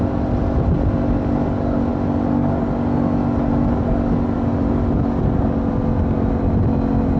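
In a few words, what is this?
motorcycle engine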